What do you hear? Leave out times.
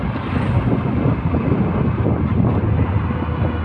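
Engine of a small vehicle running steadily as it drives along a street, its low hum rising and falling a little with speed, under a rumble of road noise and wind buffeting the microphone.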